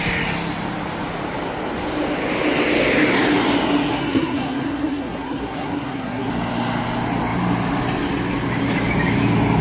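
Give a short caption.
Highway traffic: cars and trucks driving past one after another. Each pass swells and fades over a steady low engine drone.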